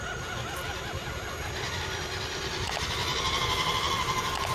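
Small electric motor of a radio-controlled scale truck whining, coming up about halfway and shifting pitch slightly near the end, with two sharp clicks.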